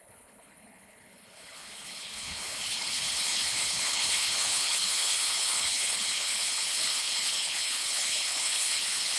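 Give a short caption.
Rebuilt Bulleid Battle of Britain class steam locomotive moving off.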